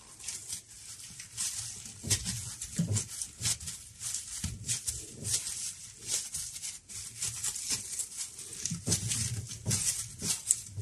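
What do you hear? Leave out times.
Bamboo sushi rolling mat rustling and clicking on a wooden cutting board as hands roll and press a maki roll, with scattered soft knocks and handling noise.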